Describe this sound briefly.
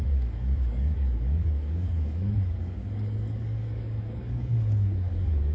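Car engine and low road rumble heard inside the cabin while driving through deep snow.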